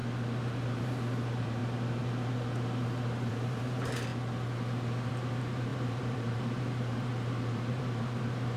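Steady low hum of running laboratory equipment at a gas chromatograph, even throughout, with a brief hiss about three and a half seconds in.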